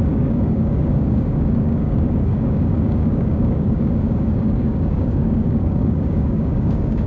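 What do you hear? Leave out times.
Airbus A319 cabin noise during the climb after takeoff: a loud, steady engine and airflow rumble heard from a window seat over the wing, with a faint steady whine on top.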